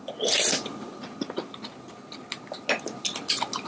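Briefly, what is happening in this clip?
Mouth sounds of someone eating corn oatmeal soup.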